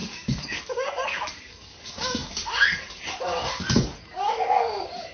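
A baby giggling and squealing in short bursts while a dog scrambles about on a hardwood floor, with two thumps about half a second and four seconds in.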